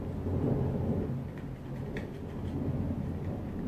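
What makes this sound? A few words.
voice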